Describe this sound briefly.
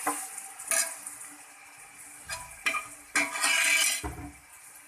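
Raw chicken pieces sizzling in hot oil with fried onions in a metal pot, stirred with a metal ladle that clinks and scrapes against the pot many times.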